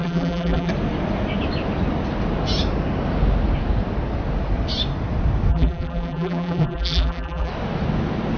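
A bird repeating a short, high call every second or two over a steady low rumble.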